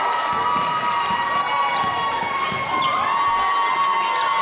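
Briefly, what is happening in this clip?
Basketball game in a gym: a ball bouncing on the court and sharp clicks among players' and fans' voices that echo in the hall.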